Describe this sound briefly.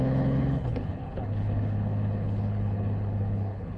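Honda GL1800 Goldwing's flat-six engine running under way on the road, heard from the rider's helmet. It holds a steady note for most of the time.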